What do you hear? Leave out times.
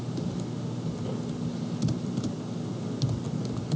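Typing on a computer keyboard: irregular key clicks, a few of them louder, over a steady low hum.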